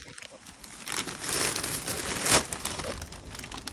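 Plastic takeout bag rustling and crinkling as it is pulled out of an insulated delivery bag and set down. The rustle starts about a second in, with its loudest crackle just past the middle.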